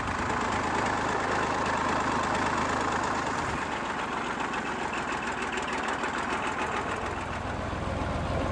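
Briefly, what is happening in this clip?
An engine idling steadily.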